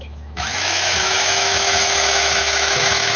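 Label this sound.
electric knife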